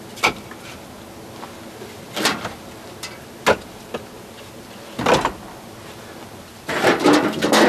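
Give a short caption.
Split firewood logs knocking against one another as they are set by hand onto a woodpile: single sharp wooden clacks.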